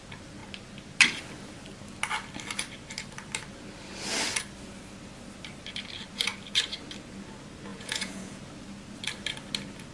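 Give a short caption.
Irregular small metallic clicks and taps as a hex key works the grub screws of a metal polar-scope adapter ring on a telescope mount, with light handling noise.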